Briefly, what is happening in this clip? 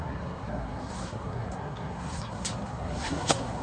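Spey casting with a two-handed fly rod while wading: the fly line swishes through the air and lifts and slaps on the water, heard as scattered short ticks and splashes over a steady low outdoor rumble.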